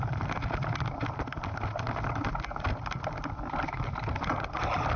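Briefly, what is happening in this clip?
Wind buffeting the microphone of a camera on a bicycle riding a rough dirt single-track trail, with a steady low rumble and constant small rattles and clicks from the bike jolting over the ground.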